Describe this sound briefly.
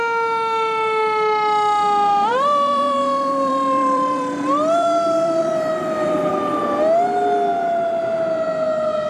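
Siren of a 2005 Seagrave Marauder fire engine responding to a call.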